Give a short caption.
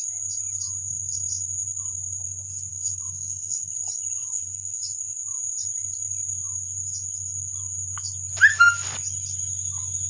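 Insects droning in a single steady high-pitched buzz over a low rumble.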